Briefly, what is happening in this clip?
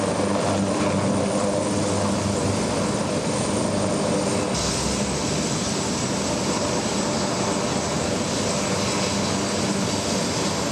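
Helicopter running close by: a steady, loud rotor and engine sound holding one pitch throughout.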